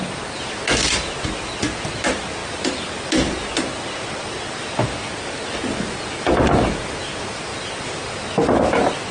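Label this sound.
wood strikes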